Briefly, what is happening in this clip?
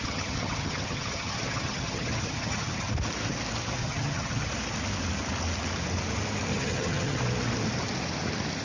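Fountain jets splashing into a stone basin.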